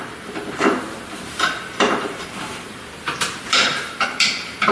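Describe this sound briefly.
Irregular clicks and light metallic knocks as a hand screwdriver tightens the screws of a metal ceiling fan bracket in an electrical box, and the tool and parts are handled.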